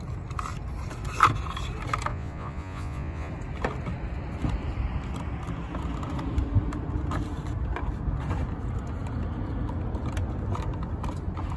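Hands handling and fitting plastic satellite-dish LNB parts and a coaxial cable: scattered small clicks and scrapes, one sharper click about a second in, over a steady low rumble.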